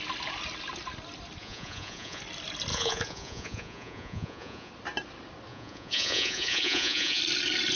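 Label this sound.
pouring liquid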